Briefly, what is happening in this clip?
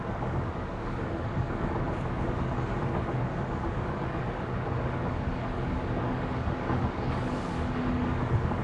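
Steady tyre and road noise heard inside an electric Tesla's cabin at about 54 mph on the highway.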